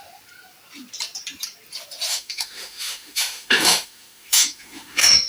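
Tripod light stand being handled and unfolded: a run of small clicks and rattles that grows into several sharp knocks in the second half, the last ones leaving a brief high metallic ring.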